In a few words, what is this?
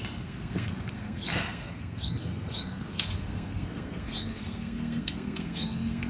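bird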